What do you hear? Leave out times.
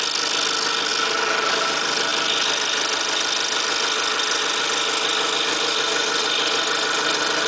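Scroll saw running steadily, its fine 2/0 blade sawing through a stack of three layers of 1/8-inch plywood: a steady motor hum with fast, even blade strokes.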